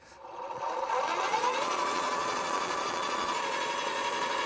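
Cordless AEG post hole borer, twin 18V batteries, starting with a click. Its motor and gearbox wind up over about two seconds, then run at a steady whine.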